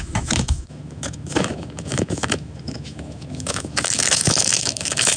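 A Disney Lorcana booster pack's foil wrapper being ripped open by hand: a loud tearing crinkle starting about three and a half seconds in. Before it, faint rustles and taps of trading cards being handled.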